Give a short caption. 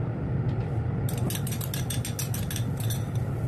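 Chopped onions sizzling in hot oil in an enamel pot while a spoon stirs, clinking and scraping against the pot.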